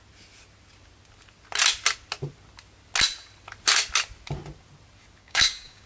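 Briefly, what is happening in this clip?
A run of sharp plastic-and-metal clicks and clacks from a tan SIG Sauer P320 M17 gas blowback airsoft pistol and its magazines being handled, with a magazine worked in and out of the grip. The clicks come thick for most of the stretch.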